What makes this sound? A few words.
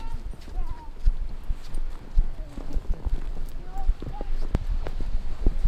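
footsteps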